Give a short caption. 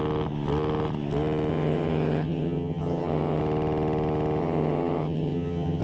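Small motorcycle engine being ridden hard, its revs climbing and dropping again and again as the rider accelerates and changes gear.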